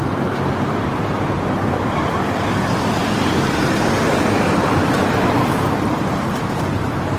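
Road traffic on a wide city avenue: a steady hum of tyres and engines from passing cars, taxis and vans, a little louder in the middle.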